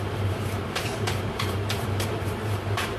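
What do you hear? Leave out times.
A deck of tarot cards being shuffled by hand: a string of irregular soft card clicks and slaps.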